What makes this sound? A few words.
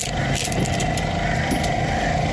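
mechanical hum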